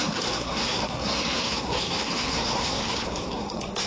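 Thin plastic bag crinkling and rustling irregularly as a cat paws and noses at it, over a faint steady low hum, with one sharp click near the end.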